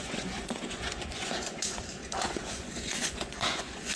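Cardboard mailing box being opened by hand: packing tape crackling as it is peeled off, and cardboard scraping and rustling in irregular sharp crackles, with a louder one near the end.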